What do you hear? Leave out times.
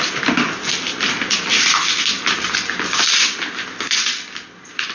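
Crinkling and rustling of a mailing envelope being worked open by hand, with a few louder tearing bursts.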